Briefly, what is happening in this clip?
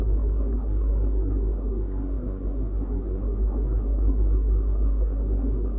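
Steady low engine rumble at idle, heard from inside a stopped vehicle's cabin.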